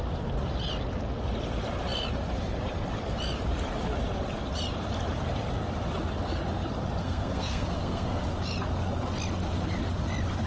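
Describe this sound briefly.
A sailing yacht's small inboard engine hums steadily at low revs as it motors into a marina lock, over lapping water.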